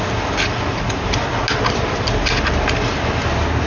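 Light clicks and scrapes of a thin metal spatula prying under a glued Motorola phone battery, working at double-sided adhesive softened with isopropyl alcohol; one sharper click a little under two seconds in.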